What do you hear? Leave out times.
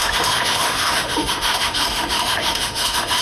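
A stirring stick spun rapidly back and forth between the palms, churning liquid in a glass mason jar.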